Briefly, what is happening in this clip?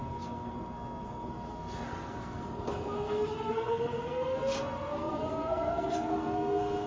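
Mitsubishi GTO-VVVF traction inverter of a 3000A subway car as the train pulls away. A steady hum and a few low thumps come first.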